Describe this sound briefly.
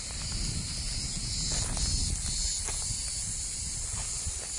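A steady high-pitched insect chorus over an uneven low rumble of wind on the microphone, with a few soft clicks from footsteps on dry ground.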